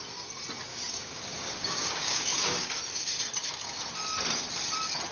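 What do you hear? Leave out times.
Hydraulic excavators working a demolition site: diesel engines running under load, with repeated knocks and clatters of broken concrete and stone being scooped and dropped into a tipper truck.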